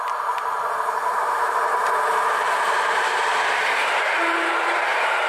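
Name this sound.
train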